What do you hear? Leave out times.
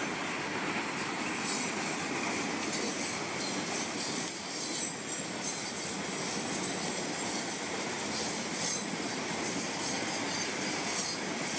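Freight locomotive's air horn.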